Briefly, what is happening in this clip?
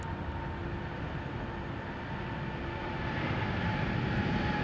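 Boeing 777-200ER jet engines at takeoff power during the takeoff roll.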